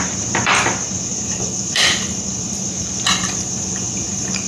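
A metal spoon clinking against a ceramic plate about four times while scooping up food, over a steady high-pitched whine.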